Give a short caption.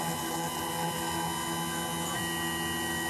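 CNC milling machine running a small end mill into an iPhone logic board: a steady spindle hum and whine.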